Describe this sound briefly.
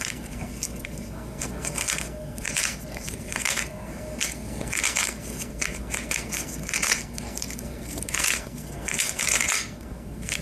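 Moyu YS3 M 3x3 speed cube being turned fast during a solve: quick, irregular runs of plastic clicking and clacking layer turns, broken by short pauses. The cube is lubed (Vortex on the core, Controlius and Martian on the pieces) and still breaking in.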